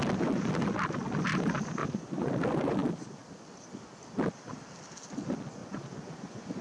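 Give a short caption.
Wind buffeting the microphone.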